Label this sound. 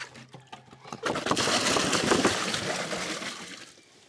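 pouring water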